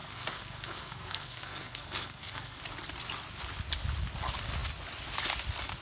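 Scraping, knocking and rustling from digging by hand in soil and dry leaf litter, with scattered sharp knocks and a low rumble about four seconds in.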